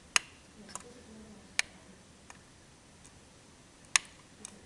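A run of about seven sharp, short clicks at uneven spacing, roughly one every half second to a second, over a faint low murmur.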